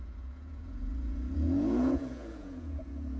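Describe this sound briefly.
Kia Stinger GT's 3.3-litre twin-turbo V6 through a Bastuck aftermarket exhaust, idling and blipped in a series of short revs.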